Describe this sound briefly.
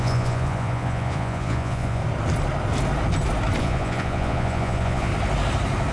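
Vehicle engine and tyre noise heard from inside the cabin while driving, a steady hum whose pitch shifts a few times, with a few brief clicks or rattles.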